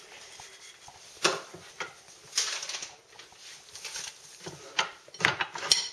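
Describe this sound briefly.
Utensil and dish handling: a spatula, plate and table knife give a string of sharp knocks and short scrapes as a toasted grilled cheese sandwich is set on the plate and cut.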